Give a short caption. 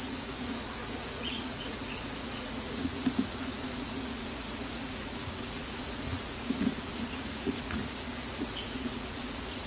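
Dense, steady high-pitched insect chorus, with a low steady hum underneath.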